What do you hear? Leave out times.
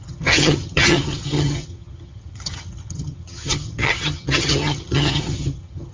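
Chopped onion dropped onto raw chicken legs in a pan: faint, irregular rustles and light clicks, a dozen or so short scrapes.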